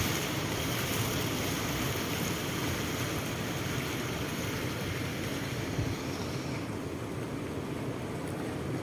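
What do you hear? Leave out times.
Shallow water running steadily over a stony bed.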